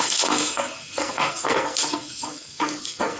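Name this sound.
frying food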